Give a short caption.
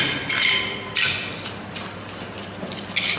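Puppy eating from a stainless steel bowl: irregular clinks and scrapes of the metal bowl as it eats.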